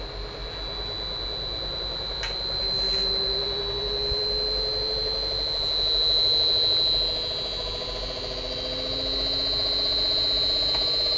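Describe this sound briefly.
Inverter air-conditioner drive board running a rotary compressor on the bench: a steady high-pitched switching whine.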